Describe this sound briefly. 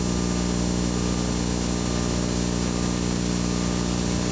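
Blank end of a VHS tape transfer.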